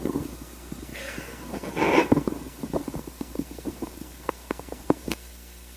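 Handling noise close to a microphone at the pulpit: a rustle and two breathy puffs, then a string of small clicks and knocks that stops about five seconds in, over a steady low hum.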